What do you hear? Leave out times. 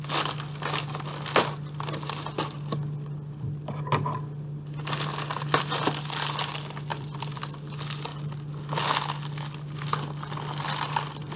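Plastic mailer packaging crinkling and rustling in irregular bursts as it is cut open with scissors and pulled apart to get the tape out.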